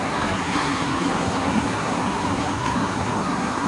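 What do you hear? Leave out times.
Steady outdoor background noise.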